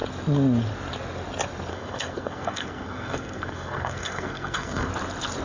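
Close-up chewing and lip-smacking of a handful of rice and curry eaten by hand, with sharp wet mouth clicks scattered through. About half a second in there is a short falling hum.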